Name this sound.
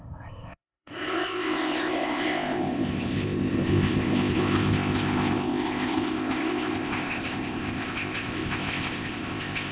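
train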